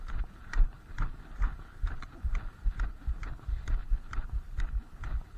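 Nordic walking pole tips striking a packed-snow and icy road in a steady walking rhythm, about two sharp clicks a second, with the low thud of footsteps beneath.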